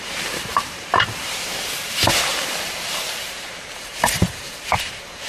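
Split manuka firewood knocking: about six sharp wooden knocks, spaced unevenly, as the pieces are split and handled.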